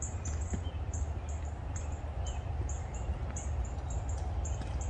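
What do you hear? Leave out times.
Backyard hens foraging.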